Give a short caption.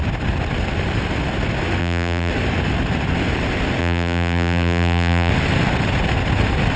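A small aircraft's engine running steadily in flight, heard on board with wind rushing over the microphone.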